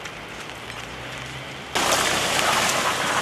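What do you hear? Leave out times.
Steady hiss of rain with scattered drop ticks over flooded ground.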